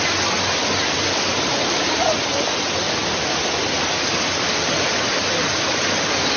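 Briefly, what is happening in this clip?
Steady rush of flowing hot spring water, an even hiss that holds without a break.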